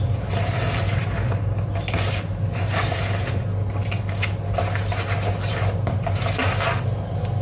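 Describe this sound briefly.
Wire whisk stirring a thick semolina batter in a plastic mixing bowl, with irregular clicks and taps of the whisk against the bowl, over a steady low hum.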